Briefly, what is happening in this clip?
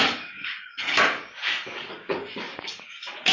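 Utility knife slitting packing tape on a cardboard box, the tape and cardboard giving about five sharp cracks with scratchy rasping between them.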